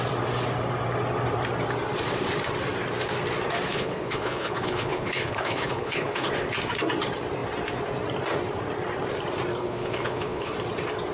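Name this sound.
room tone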